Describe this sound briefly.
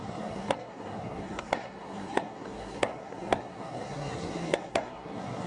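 Fireworks going off.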